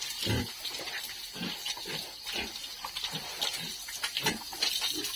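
Pigs grunting in short, irregular grunts while water from a hose splashes onto the pen floor with a steady hiss. A short squeal trails off right at the start.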